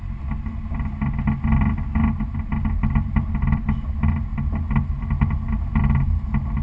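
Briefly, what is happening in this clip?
Car driving on a dirt road, heard from a GoPro mounted on the outside of the car.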